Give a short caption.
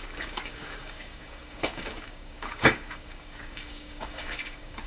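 Cardboard boxes of trading cards being handled and stacked on a table: irregular taps, knocks and rubs as the boxes are picked up, slid against each other and set down, with a few low thuds.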